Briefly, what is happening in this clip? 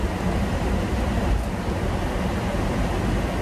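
Steady low rumble of car road and engine noise, heard from inside the cabin while driving.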